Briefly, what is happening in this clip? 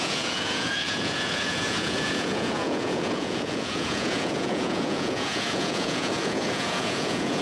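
Jet airliner engines.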